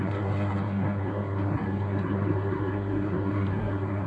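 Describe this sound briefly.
Steady low mechanical hum, like a machine running, with a few faint steady higher tones over it.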